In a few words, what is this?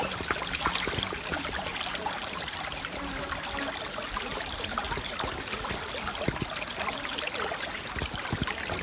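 stream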